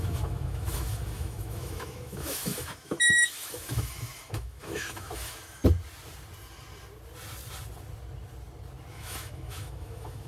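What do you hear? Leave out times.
Cabin noise inside an Opel Rocks-e electric microcar manoeuvring at low speed: a steady low rumble with rattles and knocks.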